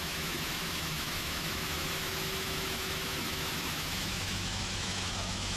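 Heller CP 6000 horizontal machining centre running during a roughing job on a steel block: a steady loud hiss over a low machine hum.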